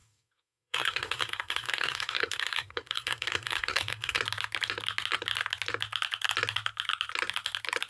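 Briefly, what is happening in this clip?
Continuous typing on a RAMA M65-B mechanical keyboard with stock Emogogo linear switches, a brass plate with silicone dampening, and GMK Serika 2 ABS keycaps.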